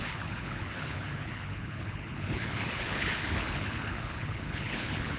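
A boat under way on choppy harbour water: wind buffets the microphone over a low, steady engine rumble and the rush of water.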